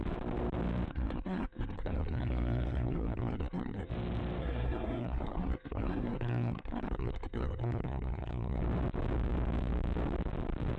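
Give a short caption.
Tiny whoop quadcopter's brushed motors buzzing loudly as a steady stack of tones that shift in pitch with the throttle.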